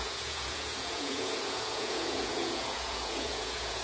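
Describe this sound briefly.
Handheld shower head spraying water over a wet husky's coat in a small tiled shower, a steady rushing hiss.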